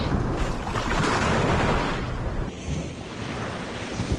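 Ocean surf washing up the beach, with wind on the microphone; a wave breaks and rushes in, loudest between one and two seconds in, and the sound drops away a little later.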